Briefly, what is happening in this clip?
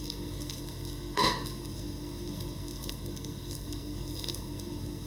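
Metal spoon spreading moist sautéed leek filling over phyllo sheets in a baking tray: soft squishy scraping.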